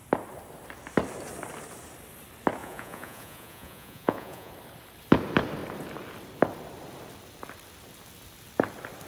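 Consumer ground firework going off: a hissing spray of sparks punctuated by about a dozen sharp pops and bangs at irregular intervals. It cuts off suddenly at the end.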